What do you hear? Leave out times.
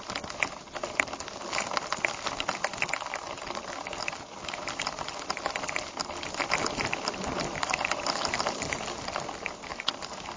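Heavy rain falling on a wet road and pavement in a dense, steady patter, with water gurgling into a storm drain as its grate is cleared of debris by hand.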